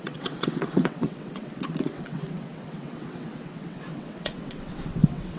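Small metal parts clicking and tapping as a motorcycle carburetor and its fittings are handled and fitted together by hand: a quick run of light clicks at first, then a few scattered ones, with one sharper click past the middle.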